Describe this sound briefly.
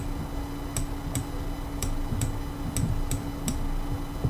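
Computer mouse button clicking, about a dozen sharp clicks at an irregular pace, over a faint steady hum.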